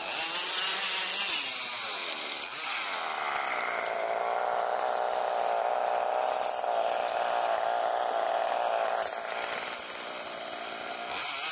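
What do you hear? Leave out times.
HPI Baja RC car's 28.5cc two-stroke petrol engine revving up and down as the car is driven.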